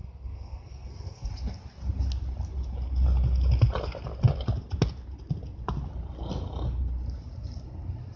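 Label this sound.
horse hooves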